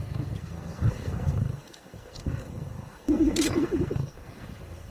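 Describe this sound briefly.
Lions growling low as they feed together on a kill.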